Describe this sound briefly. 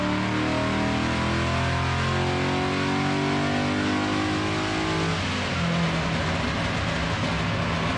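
Holden Commodore VE SS's LS V8, fitted with race exhaust pipes, on a chassis dyno power run.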